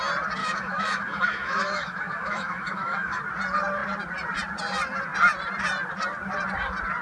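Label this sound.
goose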